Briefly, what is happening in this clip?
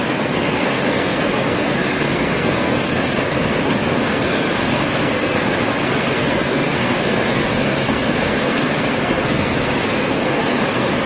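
Steady rain falling, with water streaming and dripping off the edge of a roof eave. The sound is an even, unbroken rush with no separate events.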